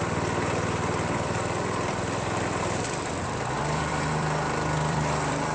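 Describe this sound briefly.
Predator 212cc single-cylinder engine on a plate compactor, run in on its break-in, taken from idle to high throttle.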